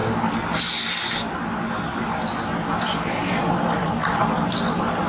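Tropical forest ambience: a steady high insect drone with a few short faint chirps. About half a second in comes a loud hiss lasting under a second.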